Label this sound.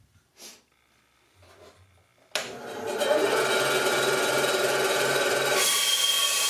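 bandsaw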